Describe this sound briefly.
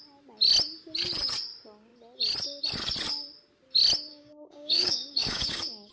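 Flock call of the phường chèo trắng lớn, a minivet.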